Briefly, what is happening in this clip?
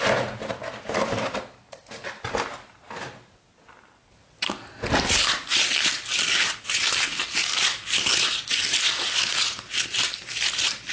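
Cardboard pizza box and raw noodles crunching and tearing as they are bitten and chewed, in dense crackling.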